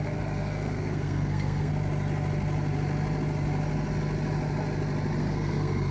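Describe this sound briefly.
JCB backhoe loader's diesel engine running steadily while the backhoe digs and loads soil.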